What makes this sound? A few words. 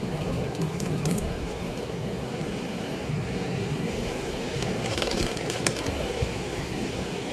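leaves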